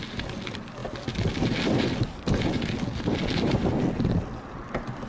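Wheels rolling fast over an asphalt pump track, a steady rumble with wind buffeting the action-camera microphone, and a few sharp knocks and rattles from the ride.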